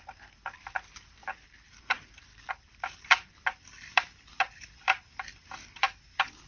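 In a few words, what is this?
clicks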